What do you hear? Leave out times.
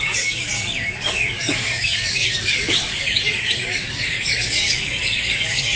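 Many caged green leafbirds (cocak hijau) singing at once in competition, a dense, unbroken chorus of overlapping chirps, whistles and harsh chatter.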